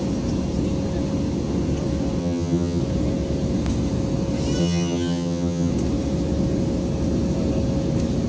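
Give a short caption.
Steady roar of a jet airliner in flight, heard from inside the cabin beside the engine.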